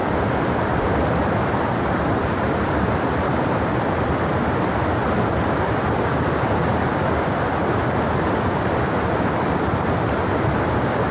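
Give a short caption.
Clear mountain stream running steadily over boulders in small cascades, an even, unbroken sound of water.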